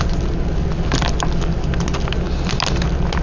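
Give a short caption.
Hands squeezing and crumbling pieces of re-formed gym chalk in a bed of chalk powder: a run of irregular crunches and crackles.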